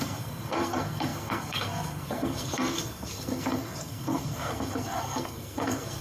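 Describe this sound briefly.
A spoon stirring fresh cream into thick curry gravy in a cooking pan: irregular soft knocks and scrapes against the pan, with a few sharper clinks.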